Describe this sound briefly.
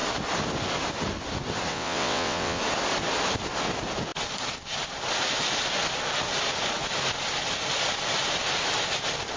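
Hurricane-force wind and driving rain, heavy wind noise on the microphone, loud and unbroken.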